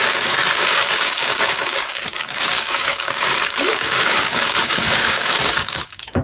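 Clear plastic packaging crinkling continuously as hands pull a packet open and peel it off a small diamond-painted piece, dropping away about six seconds in.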